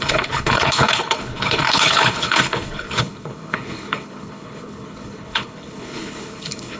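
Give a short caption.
Rustling, scraping and light clicking of hands and a spoon working dry coconut flour from its bag into a scored whole fish.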